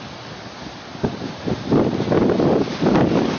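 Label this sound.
wind noise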